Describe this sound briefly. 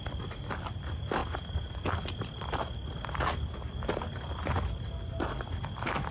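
Footsteps on a dry dirt trail, a steady run of uneven steps at a walking pace as people climb a hill. A faint steady high-pitched tone runs underneath.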